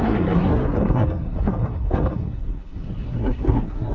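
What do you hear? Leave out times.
Strong wind buffeting the phone's microphone: a loud, low, noisy rush that swells and eases in gusts, dropping away briefly a few times.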